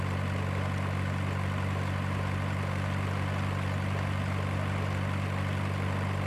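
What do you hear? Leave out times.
Heavy truck engine idling steadily, an even low drone that never changes speed.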